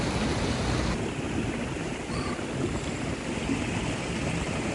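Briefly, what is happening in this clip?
Steady rain falling on a pond, an even hiss of water.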